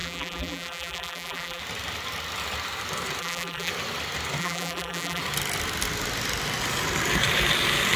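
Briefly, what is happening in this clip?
Model train running on the layout's track, with no sound module, so only its motor and wheels are heard.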